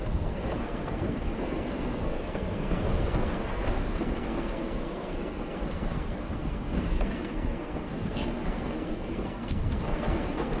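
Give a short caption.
Wind buffeting the microphone: a continuous rushing noise, heaviest at the low end, that swells and eases.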